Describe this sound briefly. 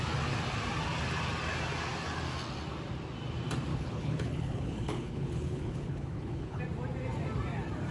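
Bare-foot taekwondo kicks slapping a handheld paddle kick pad, sharp single smacks coming in quick runs of about three. Underneath is a steady background of noise and voices.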